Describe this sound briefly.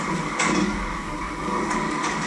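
A few sharp knocks and clinks of a kitchen utensil against a mixing bowl as food is stirred and scooped, over a steady electrical hum.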